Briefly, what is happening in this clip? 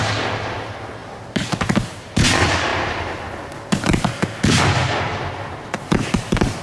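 Low-noise ('silent') 30 mm firework cake.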